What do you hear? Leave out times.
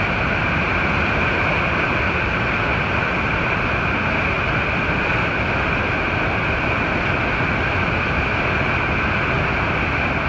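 The swollen Yellowstone River rushing over rocks at the brink of the Upper Falls: a steady, unbroken whitewater rush with no let-up.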